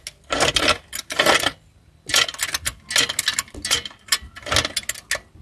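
Bursts of rapid metallic clicking and light clatter, a ratchet-like ticking, from the jack and hand tools being worked under the car's engine.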